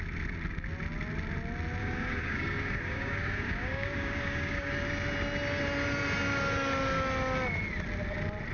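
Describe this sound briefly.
Two racing snowmobiles, one a Polaris 500XC, revving hard and running at high revs.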